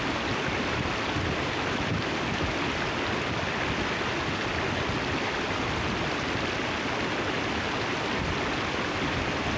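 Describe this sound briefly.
Steady rush of shallow seawater washing over and around shoreline rocks, with a few small splashes standing out.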